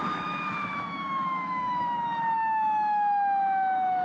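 Fire engine siren wailing: the tone holds high for about a second, then winds slowly and steadily down in pitch, over the hiss of road traffic.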